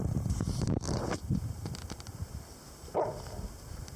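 Dogs scuffling in grass over a bone, with rustling and knocks in the first second and a half, then one short bark about three seconds in.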